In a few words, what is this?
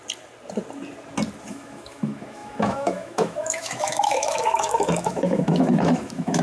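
pouring water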